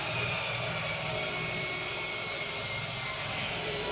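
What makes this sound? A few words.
drill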